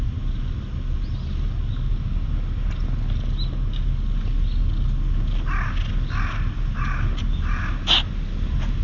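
A crow cawing four times in quick succession, about two-thirds of a second apart, starting about five and a half seconds in, over a steady low rumble. A sharp click near the end is the loudest sound.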